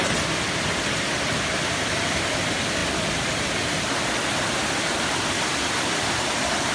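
Steady rush of muddy floodwater pouring through a swollen river, starting abruptly and cutting off suddenly near the end.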